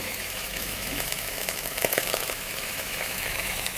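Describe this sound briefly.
Boiled beef and a bone ladled into a hot pan.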